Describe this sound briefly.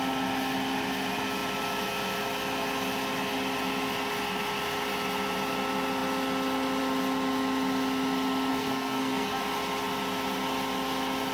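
CNC router spindle running and cutting through an aluminium composite panel, with the dust collection drawing air through the brush shoe: a steady whine over a hiss.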